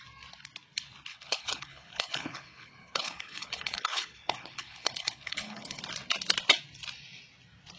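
Foil-lined plastic wrapper of a Patanjali biscuit packet crinkling and rustling in the hands as biscuits are pulled out, with irregular sharp clicks and crackles.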